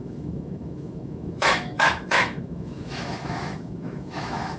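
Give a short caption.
Grooming brush stroking through a Jindo dog's coat.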